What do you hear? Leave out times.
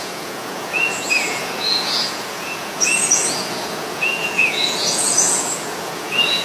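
A flock of ringneck parakeets calling: a steady run of short chirps, many in quick pairs.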